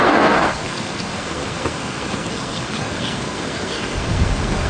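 A steady rushing noise that cuts off abruptly under a second in, leaving quiet outdoor background with a few faint, short, high chirps from small birds.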